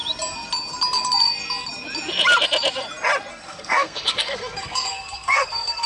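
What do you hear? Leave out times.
A large flock of sheep bleating, with many calls overlapping.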